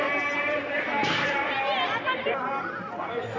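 Several people talking at once, overlapping voices of a crowd, with a short rush of noise about a second in.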